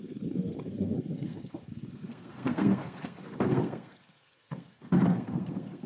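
Footsteps crunching and knocking over loose, dry riverbed rocks, uneven in pace, with a few louder knocks of stone on stone.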